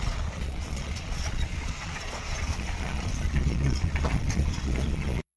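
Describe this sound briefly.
John Deere 6155R tractor's six-cylinder engine running steadily as it pulls a disc slurry injector fed by a drag hose, with a heavy wind rumble on the microphone.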